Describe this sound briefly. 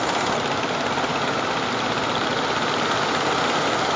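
Steady rush of surf and breaking waves at a rough river mouth, an even noise with no clear rhythm.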